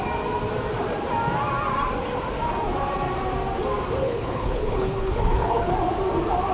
Nord, Saint Louis, Senegal - Fisherman's Village
Standing at the corner of the island facing the archipelago and the Fisherman's Village, this recording was taken at midnight. There was a huge crescent moon overhead. There were dozens of sleeping dogs lying all around me in the sand. There was a breeze coming off the ocean. In the recording you can hear all of the prayers from different mosques on the archipelago. Recorded with a Zoom H4.